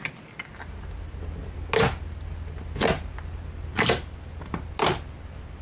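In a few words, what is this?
slime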